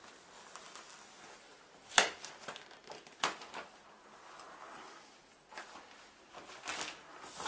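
Scissors cutting plastic film packaging, with a few sharp snips, the loudest about two seconds in. Near the end comes a stretch of crinkling as the plastic wrap is pulled back.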